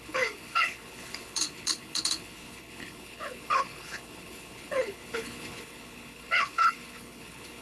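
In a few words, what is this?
cat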